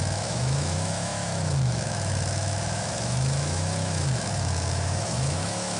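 Whipple-supercharged LSX V8 of a 900 hp tandem-axle Chevy C10 revving up and down several times, loud, as its rear tyres spin on wet pavement at the start of a burnout.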